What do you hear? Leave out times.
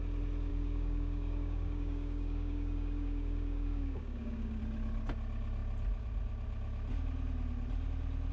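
Forklift running while it carries a loaded pallet, heard from inside its cab: a steady mechanical hum with a mid-pitched whine.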